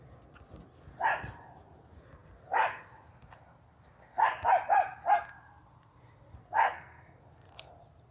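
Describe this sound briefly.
A small dog barking in short separate barks.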